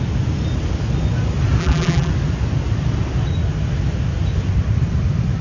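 Loud, steady low rumble of a passing vehicle, with a hiss over it that swells about one and a half seconds in.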